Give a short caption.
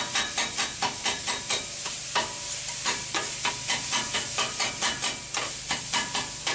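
Chicken sizzling on a flat-top steel griddle.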